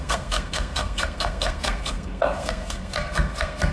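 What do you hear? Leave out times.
Kitchen knife chopping fresh coriander on a wooden end-grain board.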